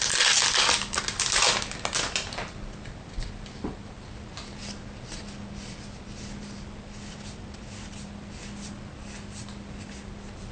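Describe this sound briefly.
A Magic.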